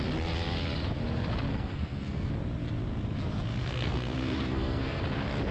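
Motocross bike engine running hard, its pitch rising and falling as the throttle is worked.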